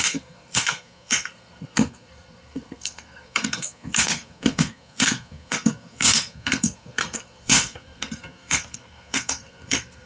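A long, thin clay blade chopping a slab of polymer clay, each downward cut ending in a sharp click as the blade strikes the work surface. The clicks come irregularly, about two a second.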